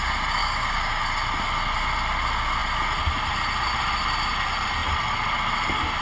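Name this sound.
go-kart engine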